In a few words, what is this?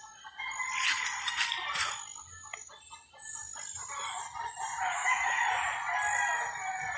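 rooster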